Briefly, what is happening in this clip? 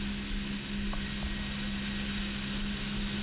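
Wakeboard boat's inboard engine running at a steady speed under way, a constant low hum under a steady rushing hiss of water and wind.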